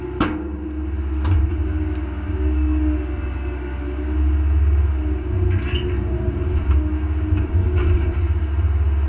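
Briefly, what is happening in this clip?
Mini excavator's diesel engine running steadily, its pitch wavering slightly, as the boom and bucket are worked in mud. A few sharp knocks cut through it.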